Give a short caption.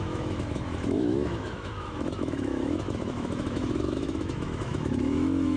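KTM enduro dirt bike engine running at low speed, its revs rising and falling as the throttle is worked over rough, wet ground.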